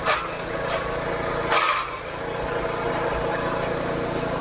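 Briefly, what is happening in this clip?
An engine-driven forage chopper running steadily while its blades cut plant material, with sharp crunches and cracks as pieces are chopped.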